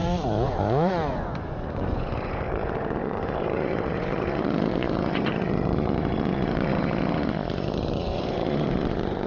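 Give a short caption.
Two-stroke chainsaw running.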